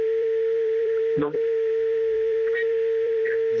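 A steady, unbroken telephone line tone, a single mid-pitched note, sounding over the phone-in caller's line, which is breaking up. A short voice cuts in briefly about halfway through.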